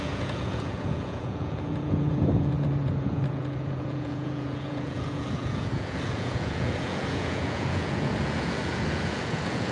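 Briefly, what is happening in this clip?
City street traffic heard from a moving scooter: steady engine and road noise from cars and scooters, with some wind on the microphone.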